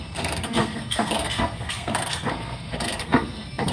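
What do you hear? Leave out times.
Hand ratchet clicking as bolts on a van's left engine-mount bracket are worked loose.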